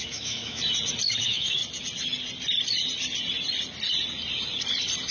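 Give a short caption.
A group of caged hagoromo (frizzle-feathered) budgerigars chattering: a continuous warbling chorus dotted with many short, sharp chirps.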